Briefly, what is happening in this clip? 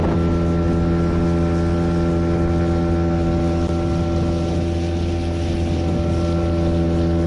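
A small open boat's motor running at a steady cruising speed as the boat crosses the river, with wind and water noise on the microphone.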